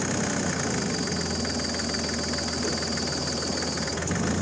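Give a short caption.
Bombardier MPV-20 tractor's three-cylinder diesel engine running steadily.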